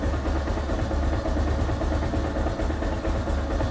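Bajaj Pulsar 220F's single-cylinder engine idling steadily while it warms up after a cold start.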